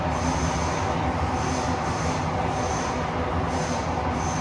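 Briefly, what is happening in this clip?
Metro train running, heard from inside the car: a steady rolling rumble with a high-pitched wheel squeal that comes and goes repeatedly.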